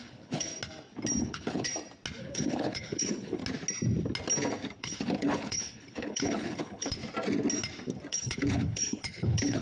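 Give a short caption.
Rock being cut by hand.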